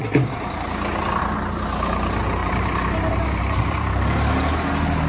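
Swaraj tractor diesel engines idling steadily, a low even hum; about four seconds in the engine note changes as another engine tone joins.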